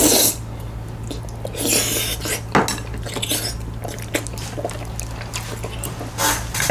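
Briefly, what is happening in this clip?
Close-miked eating of spicy tteokbokki.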